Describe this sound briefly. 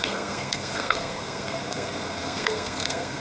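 Scattered light clicks and taps as a small terracotta part, clear plastic tubing and a small metal tool are handled.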